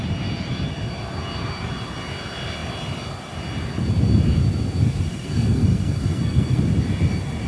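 Cessna 525 CitationJet's twin turbofan engines whining steadily as the jet turns onto the runway for takeoff. A low rumble swells about halfway through.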